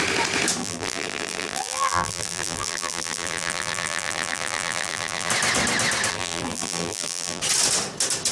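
Airsoft rifles firing on full auto: several long bursts of rapid, even rattling, broken by short pauses.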